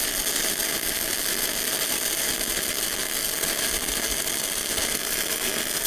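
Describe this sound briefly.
MIG welding arc from a Sasuke MIG welder laying one continuous bead on thin steel box tubing.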